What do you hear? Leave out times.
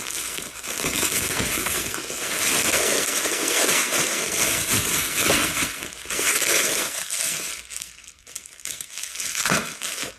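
Plastic bubble wrap being unwrapped and crumpled by hand: continuous crinkling dotted with sharp crackles.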